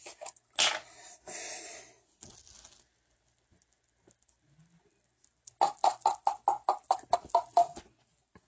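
Squeeze bottle of blue paint being squeezed upside down: a few clicks and a short hiss of air early on, then, after a pause, a rapid sputter of about seven pops a second as paint and air spurt from the nozzle.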